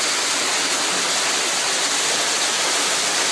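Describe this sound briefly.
Thin waterfall splashing steadily down a rock face onto rocks and into a pool: a constant, even hiss of falling water.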